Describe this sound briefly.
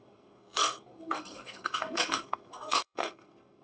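Makeup packaging being handled: a plastic eyeshadow palette and a cardboard foundation box.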